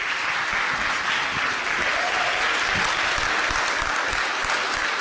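Audience applauding steadily, with dull low thumps scattered through.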